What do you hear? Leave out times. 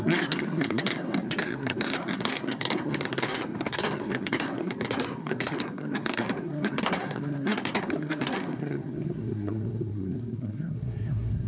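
A V8 muscle car doing a burnout, its tyres spinning.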